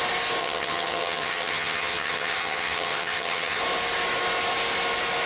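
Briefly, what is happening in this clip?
Leaf blower running steadily at full power: a loud, even whine with several steady tones over the rush of air.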